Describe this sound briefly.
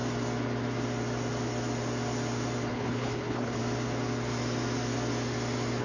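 Scotch-Brite pad rubbing on the steel spindle of a Sheldon Vernon horizontal mill as it turns in a running lathe, scrubbing off light surface rust. A steady hiss sits over the lathe's motor hum, with a few brief breaks in the hiss.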